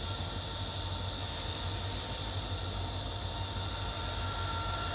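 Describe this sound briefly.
Union Pacific SD70ACe and SD60M diesel locomotives of a freight train approaching from a distance, a steady low rumble, under a steady high-pitched hiss.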